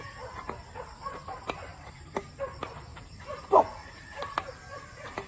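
Chickens clucking in the background, with sharp clicks of badminton rackets striking the shuttlecock during a rally and one louder short sound a little past halfway.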